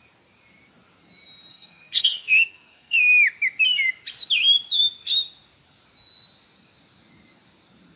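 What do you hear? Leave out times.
Oriental magpie-robin singing.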